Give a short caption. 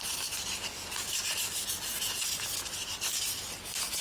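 Fine 3000-grit sandpaper rubbed back and forth by hand over an olive-oiled walnut knife handle: a steady scratchy hiss.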